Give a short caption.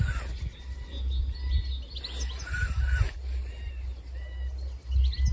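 Outdoor ambience: a low, uneven rumble of wind on the microphone.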